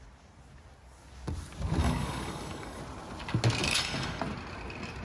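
Sliding security screen door rolling along its track, with a sharp click about three and a half seconds in.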